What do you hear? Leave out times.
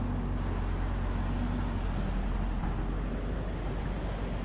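Steady road-traffic noise with an engine running close by.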